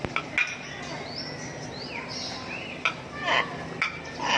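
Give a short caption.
Palm cockatoo calling: sharp clicks and short falling calls at irregular intervals, which the uploader presents as the bird imitating a tokay gecko's 'tokke' call.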